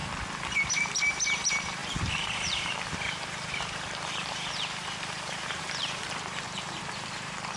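Birds calling, with short falling chirps scattered throughout and a quick run of brighter calls about a second in, over a steady low hum.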